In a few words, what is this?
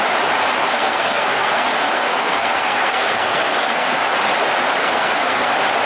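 stream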